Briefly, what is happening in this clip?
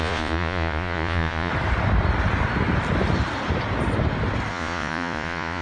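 Steady low rumble of motor vehicle noise.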